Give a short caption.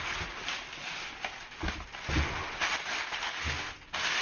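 Plastic bags rustling and crinkling in uneven stretches as they are pulled off a pair of speaker cabinets.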